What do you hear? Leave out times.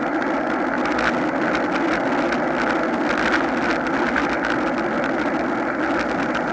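Steady wind and road rumble picked up by a camera mounted on a road bicycle riding in a group.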